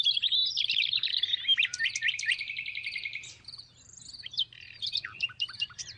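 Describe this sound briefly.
Nightingale singing.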